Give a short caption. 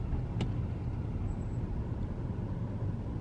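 Steady low rumble of a car on the move, heard from inside the cabin.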